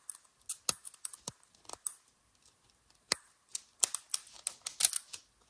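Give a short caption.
Fingernails tapping, clicking and scratching on a hard plastic Zuru 5 Surprise Mini Fashion capsule ball while picking at its sticker seal, in scattered bursts of small clicks.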